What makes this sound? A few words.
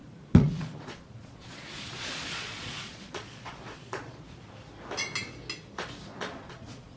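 dishes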